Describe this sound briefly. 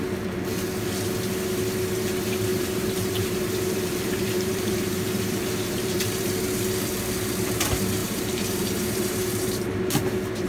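Steady rushing of running water, over a constant low hum, with a few faint clicks.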